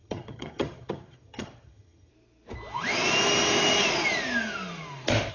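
Milwaukee M18 2-gallon cordless wet/dry vacuum: a few clicks as the M18 battery pack is snapped into its bay, then the vacuum's motor is switched on, whines up to speed, runs for about a second, and winds down after it is switched off. There is a sharp knock near the end.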